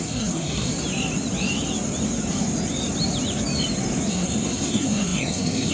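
Birds chirping with many short, quick calls scattered through a steady low background noise of rural outdoor ambience.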